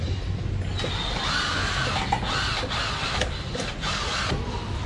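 Screw being turned into the scooter's plastic floor panel with a T-handle tool: a run of fine, rapid clicking from about a second in until near the end, with a few sharper clicks.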